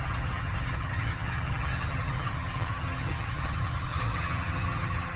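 Farm tractor's diesel engine running steadily under load as it pulls a tillage implement through dry ground, a constant low engine drone.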